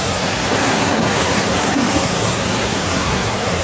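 Steady, even hiss of outdoor ambience in a garden, with no single distinct sound standing out.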